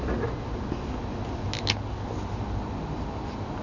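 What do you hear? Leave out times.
A marker drawing lightly on paper.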